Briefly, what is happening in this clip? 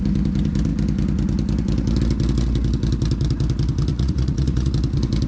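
ATV engine running steadily under way.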